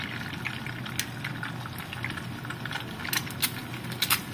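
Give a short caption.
An egg frying in a nonstick pan, sizzling with scattered pops and crackles over a steady low hum.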